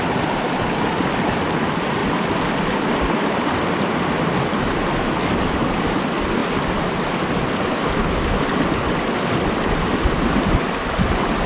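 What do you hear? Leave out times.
Shallow mountain creek running over rocks in riffles, a steady rush of water.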